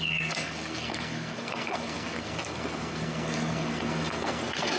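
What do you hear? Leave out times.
Lone Wolf hand-climber tree stand being set and climbed.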